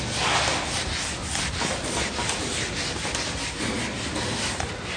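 Whiteboard eraser rubbing across a whiteboard in repeated back-and-forth strokes, wiping off marker writing.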